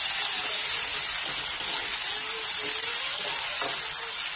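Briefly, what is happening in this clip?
Sliced onions sizzling in mustard oil in a metal kadai, being stirred with a spatula.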